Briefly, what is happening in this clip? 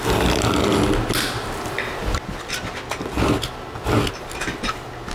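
Utility knife drawn along the metal edge of a stair tread gauge, scoring the plywood and tape of a floating shelf.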